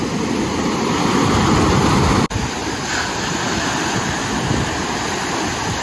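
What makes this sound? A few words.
ocean waves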